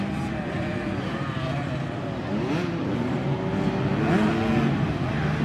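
Small 65 cc two-stroke motocross bike engines running, with a steady engine hum and the pitch rising and falling as a rider revs up and backs off the throttle, most clearly about two and a half and four seconds in.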